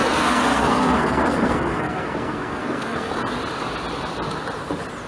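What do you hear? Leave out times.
A car passing along the street.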